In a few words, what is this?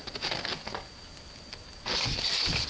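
scissors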